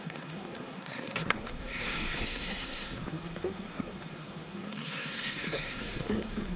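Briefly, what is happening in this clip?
A fishing reel working while a hooked mulloway is played.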